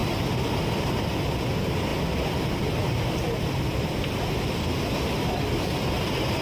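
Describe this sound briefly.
Steady rushing background noise with faint, indistinct voices under it.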